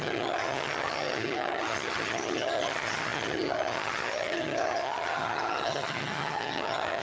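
A basketball being dribbled on a hardwood gym floor, under the steady chatter and calls of many spectators' voices.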